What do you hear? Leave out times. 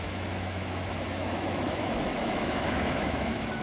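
Sea surf breaking and washing up a pebble beach.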